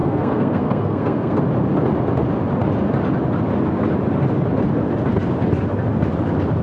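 Kurobe Gorge Railway narrow-gauge trolley train running, heard from aboard: a loud, steady noise of wheels on rail.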